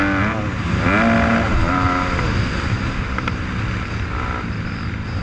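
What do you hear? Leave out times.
Motocross bike engine revving hard and dropping back again and again as it is ridden around a dirt track, its pitch rising and falling with throttle and gear changes. Heard from a helmet-mounted camera.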